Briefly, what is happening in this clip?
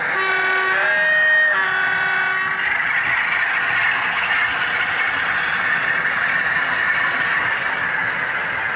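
OO gauge model train running on the layout, a steady rumble of wheels and motor.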